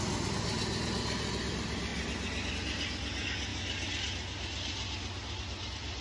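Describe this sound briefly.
Diesel locomotive of a maintenance-of-way train approaching and passing.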